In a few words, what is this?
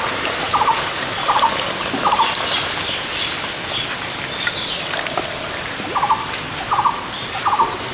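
animal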